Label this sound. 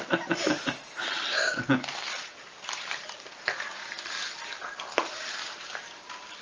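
candy wrapper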